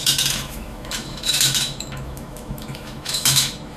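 Plastic Connect Four checkers clicking: a disc dropped into the upright grid and loose pieces handled, in three short clusters of light clicks about a second and a half apart.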